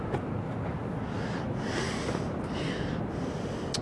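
Low room tone with faint breath-like sniffs in the middle and a few light clicks, the sharpest just before the end.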